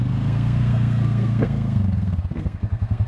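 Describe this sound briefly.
ATV engine running and revving.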